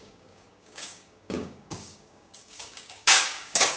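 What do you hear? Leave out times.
Packing tape being pulled off its roll and pressed onto a plastic-wrapped cardboard box.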